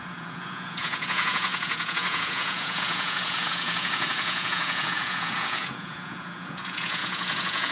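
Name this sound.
disc sander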